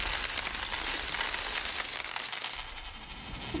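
A huge heap of pennies poured onto a counter: a long, dense clatter of many coins spilling and settling, thinning out near the end.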